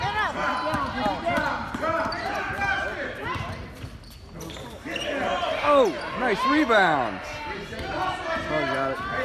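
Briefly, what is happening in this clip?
Basketball game on a gym's hardwood court: a basketball bouncing, with sneakers squeaking and players and spectators shouting.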